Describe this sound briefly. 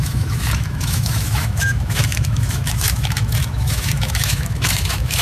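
A macaque chewing and biting food held in its hand: a run of small, crisp crunches and clicks at irregular intervals, over a steady low rumble.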